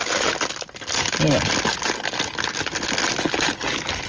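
Clear cellophane bag crinkling in the hands as it is opened, a dense run of small crackles.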